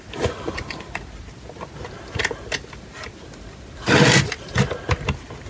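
Handling noises from plastic vacuum power-nozzle parts being fitted together by gloved hands: scattered light clicks and taps, and one short, louder scrape about four seconds in.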